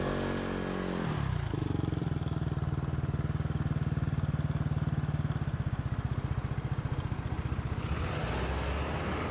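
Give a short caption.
2011 Yamaha Cygnus-X scooter's single-cylinder engine running through a JOSHO1 Hyper Racing aftermarket exhaust, idling steadily.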